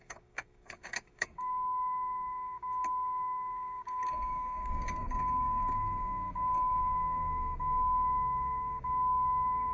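Keys clicking and jingling at the ignition, then a dashboard warning chime sounding as a steady repeated tone, about eight times, each a little over a second long. About four seconds in, the 2002 Jeep Grand Cherokee's 4.7-litre V8 starts and idles as a low rumble under the chime.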